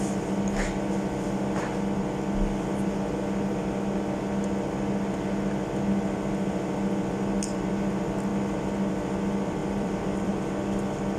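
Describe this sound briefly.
Steady electrical hum of a kitchen appliance.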